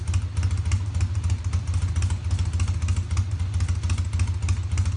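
1998 Harley-Davidson FXDWG Dyna Wide Glide's carbureted Evolution V-twin running at a steady idle through its chrome staggered exhaust, with a fast, even low pulse. The carburetor has just been rejetted and the intake rebuilt, and the choke is off.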